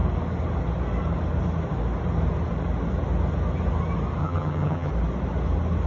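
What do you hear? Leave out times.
Steady low rumble of distant city traffic and engines; the fireworks make no distinct bangs.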